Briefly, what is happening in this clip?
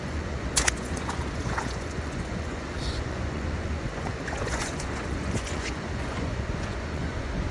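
Wind buffeting the microphone: a steady low rumble.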